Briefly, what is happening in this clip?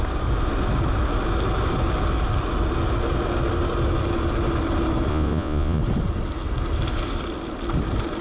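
Heavy wind noise buffeting an action camera's microphone while cycling at speed.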